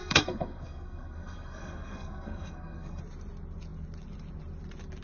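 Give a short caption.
Scissors cutting through a black three-ply disposable face mask: a run of small crisp snips and rustles of the fabric.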